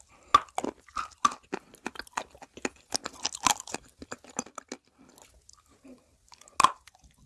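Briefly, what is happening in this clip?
Close-miked crunching and chewing of dry Turkestan clay chunks coated in wet clay paste: a long run of sharp, irregular crunches broken by short pauses.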